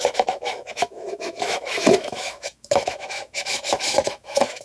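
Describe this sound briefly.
Paper cups rubbed and scraped against each other by hand in quick, repeated strokes.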